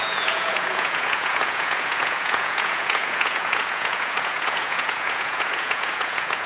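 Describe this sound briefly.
Audience applauding: a steady round of many people clapping.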